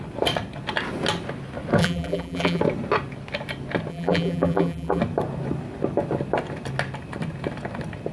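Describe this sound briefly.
Scattered light metallic clicks and taps of machine screws and metal parts being handled and fitted as a milling machine power feed unit is bolted onto its mounting plate.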